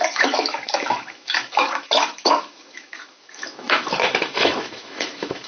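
Water poured from a plastic bottle splashing and dripping irregularly into a glass measuring jug, with a few sharper clicks and knocks about three and a half seconds in as the plastic bottle is handled and set down.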